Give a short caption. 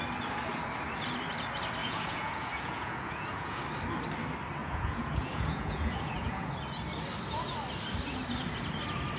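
Outdoor ambience.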